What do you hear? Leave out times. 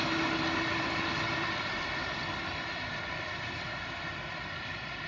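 UAM215 rail maintenance vehicle with a crane passing close by under its own engine.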